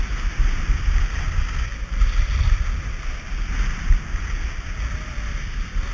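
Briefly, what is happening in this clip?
Rushing wind noise on the microphone and the hiss of skis or a snowboard sliding fast over packed snow on a descent, with a few sharp knocks.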